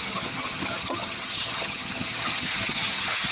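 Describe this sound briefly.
Fresh tomatoes and green chillies frying in hot oil in a metal kadai.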